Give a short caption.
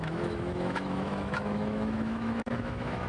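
A car's engine is driven hard, revving up and dropping back again and again through the gears, and the tyres squeal in bursts several times as the car slides through corners. It is heard from inside the car.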